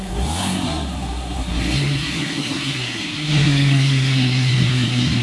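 Car engine revving and accelerating. Its pitch dips and rises about half a second in, climbs again about one and a half seconds in, then holds steady and loud before cutting off suddenly at the end.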